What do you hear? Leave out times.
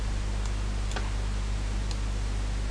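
A handful of faint, scattered computer mouse clicks over a steady low hum.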